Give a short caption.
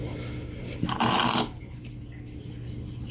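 Stone artifacts being handled.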